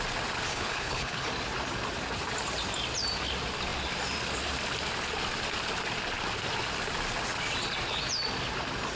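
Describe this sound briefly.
Steady rushing water.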